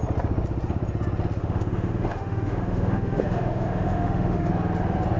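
Vehicle engine running steadily under way, its revs stepping up slightly about three and a half seconds in.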